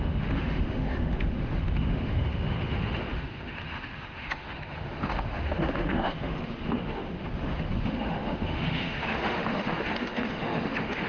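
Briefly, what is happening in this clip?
Wind buffeting the microphone on a mountain bike descending a dirt trail, over the rolling noise of the Mongoose Ledge X1's knobby tyres and scattered rattles and clicks from the bike.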